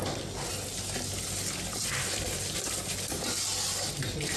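Stirring a thick paste of dry masala powders and vegetable oil in a pot, with irregular scrapes and clicks of the utensil against the pot.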